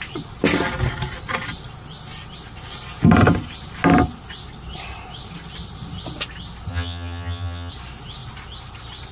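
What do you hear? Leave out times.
A steady high-pitched drone of insects, with scattered sharp knocks.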